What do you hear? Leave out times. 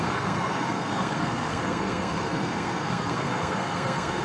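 Handheld gas torch burning with a steady, even hiss, its flame heating a twisted copper wire to anneal the work-hardened metal.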